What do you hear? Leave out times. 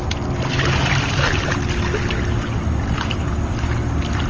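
Shallow creek water sloshing and splashing as a metal detector's search coil is swept through it, over a steady low rumble.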